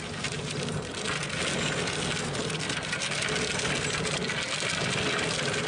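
Golf cart engine running steadily while it tows a toy pedal car, with the crackle of tyres rolling over a gravel drive.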